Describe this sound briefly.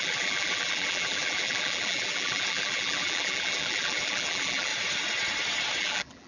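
Metal lathe running with its chuck spinning.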